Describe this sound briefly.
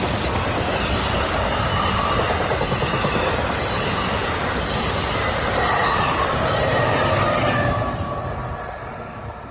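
NJ Transit double-decker commuter train, hauled by an ALP-46 electric locomotive, passing close by.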